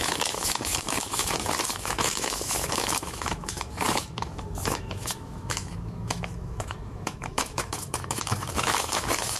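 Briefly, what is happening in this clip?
Paper crinkling and rustling as a handmade paper blind bag is handled.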